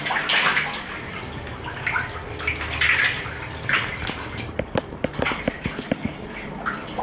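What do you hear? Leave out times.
Piranhas flopping on a wet tiled floor: wet slaps and rapid runs of taps as their bodies and tails strike the tile.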